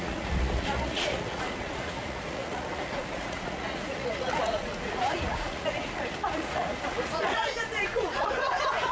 Kaohsiung Station, Kaohsiung - The channel to the station hall
高雄市 (Kaohsiung City), 中華民國, 1 February 2012, ~12:00